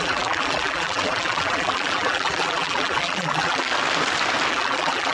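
Steady, even hissing background noise, with a faint voice heard briefly about three seconds in.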